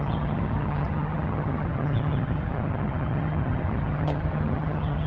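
Steady outdoor street background noise, mostly a low rumble, with a faint click about four seconds in.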